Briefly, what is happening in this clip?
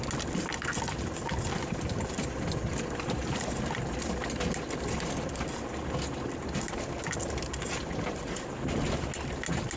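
Mitsubishi Pajero Mk2 off-roader running slowly over a rocky dirt track, heard from inside the cab.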